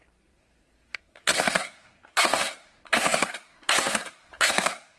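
Airsoft electric gun (AEG) firing five short bursts, one per trigger pull, each cut to three rounds by an AEG Burst Wizard MOSFET set to three-round burst on the full-auto setting.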